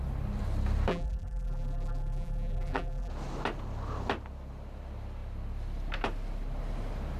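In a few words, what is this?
knocks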